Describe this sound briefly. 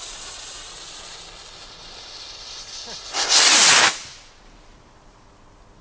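Funke 'Brokat bunt' firework rocket: the fuse fizzes quietly.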